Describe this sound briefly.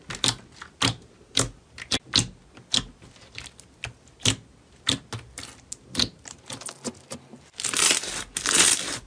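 Slime squeezed, kneaded and stretched by hand, making sticky clicks and pops.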